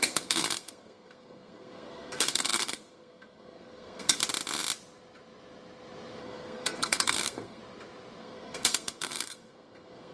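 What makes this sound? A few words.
welder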